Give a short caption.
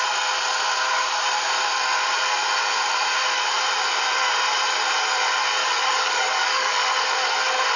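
Electric stand mixer running steadily.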